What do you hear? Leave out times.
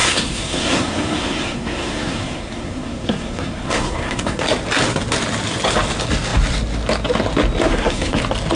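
Trading-card packaging handled by hand: a cardboard box being opened and foil card packs crinkling, in scattered rustles and tearing sounds.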